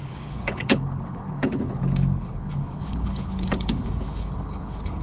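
Steel spanners clicking and knocking on the strut's camber bolt and nut as they are worked tight, a few sharp clicks over a low steady hum.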